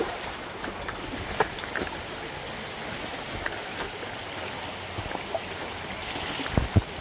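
Rushing creek, swollen from heavy rain, running as a steady hiss, with scattered twig snaps and footsteps through leaf litter and brush. Two low thumps near the end.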